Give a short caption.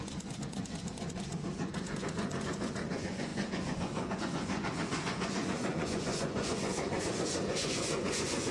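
GWR Castle Class four-cylinder 4-6-0 steam locomotive 4079 Pendennis Castle approaching under steam with a train of coaches.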